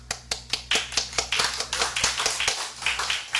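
A small audience applauding, with sharp claps close to the microphone; the applause thins out and fades near the end.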